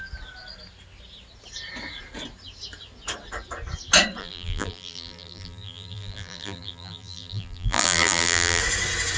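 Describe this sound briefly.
Program dial of a 1960 Constructa K5 washing machine turned by hand, clicking as it is set, with birds chirping faintly.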